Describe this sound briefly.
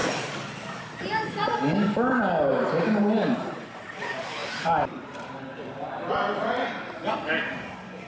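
Radio-controlled monster trucks racing side by side on a concrete floor.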